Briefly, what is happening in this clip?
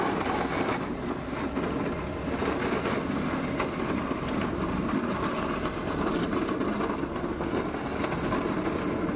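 Tractor engine running under load as its front snowplow pushes through deep snow, with a steady rush of snow thrown off the blade.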